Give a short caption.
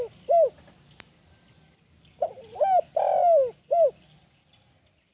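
Spotted dove cooing.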